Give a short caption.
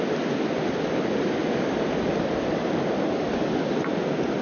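Steady rushing of a mountain river running over a shallow rocky riffle.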